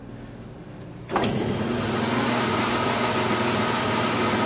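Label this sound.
lathe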